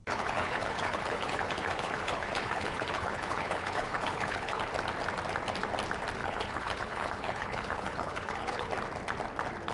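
Audience applauding, a dense steady patter of many hands clapping, after a brief drop in the sound at the very start.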